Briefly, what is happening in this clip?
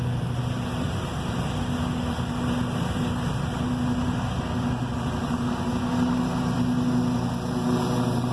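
Scag Tiger Cat II zero-turn mower mowing, its engine running steadily.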